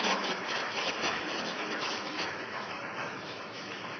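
Room noise of a large assembly chamber: an even haze with faint clicks and rustles near the start, slowly fading.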